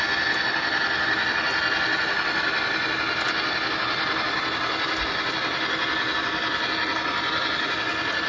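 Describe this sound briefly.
HO-scale Athearn Genesis FP7 model diesel locomotive, battery powered, running steadily along the layout track with its train: a steady hum with a thin high whine.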